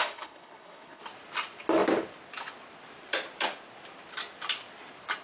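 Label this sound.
cordless drill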